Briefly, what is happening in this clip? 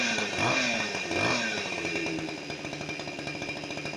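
Ruris 367 two-stroke chainsaw idling after a cold start in freezing weather.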